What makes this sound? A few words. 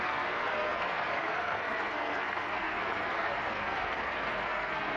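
applause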